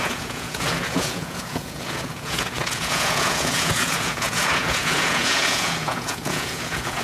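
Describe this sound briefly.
Soapy sponges squeezed and pressed again and again in a sink full of suds: wet squishing and crackling foam, coming in irregular surges with sharp clicks.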